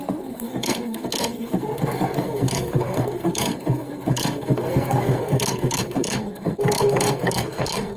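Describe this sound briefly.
Pfaff creative icon embroidery machine stitching with its creative Ribbon Embroidery Attachment.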